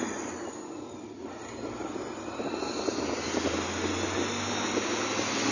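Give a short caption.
Inside a moving bus: steady engine hum and road noise.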